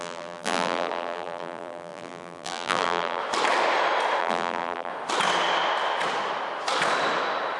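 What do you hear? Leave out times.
Squash rally: a string of sharp hits as the rubber ball is struck by the rackets and smacks off the court walls, each echoing in the enclosed court.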